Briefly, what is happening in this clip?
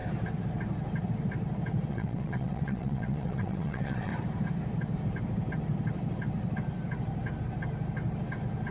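Inside a semi truck's cab.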